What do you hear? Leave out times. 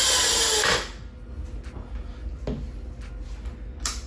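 Razor MX650 electric motor and chain drive spinning the lifted rear wheel at speed, overvolted to 48 V with a fourth battery. It runs loud and steady.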